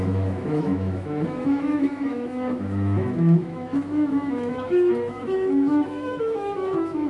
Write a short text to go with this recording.
Tastevere, Rome. Walk toward the Vatican past restaurants and a cellist up to a man who says, "Prego." 8:00 PM 15 Sept 2012. Zoom H2n.